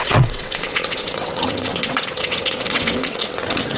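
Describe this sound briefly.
Water running and splashing.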